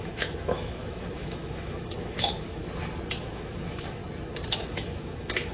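About ten sharp, irregularly spaced clicks and taps from a Worcestershire sauce bottle being shaken and tapped upside down over a glass bowl, over a faint steady low hum.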